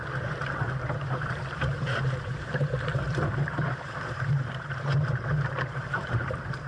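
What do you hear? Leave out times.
Wind on the microphone and water rushing along the hull of a 470 sailing dinghy under way in a strong breeze.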